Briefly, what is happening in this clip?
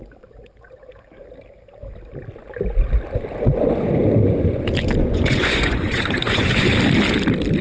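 Ocean surf surging over and around lava rocks, heard through a GoPro's waterproof housing as it goes in and out of the water: churning, gurgling rushes of water in several loud surges with quieter lulls between.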